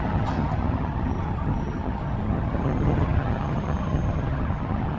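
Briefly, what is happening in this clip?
City street traffic.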